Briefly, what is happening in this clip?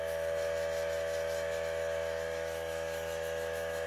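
Steady machine hum made of several fixed tones that never change in pitch or level.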